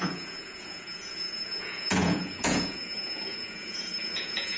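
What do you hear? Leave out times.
Glass and plastic spice jars knocking and clinking as they are handled in a wooden kitchen cabinet and set down on a stone counter, about a dozen scattered knocks and clicks.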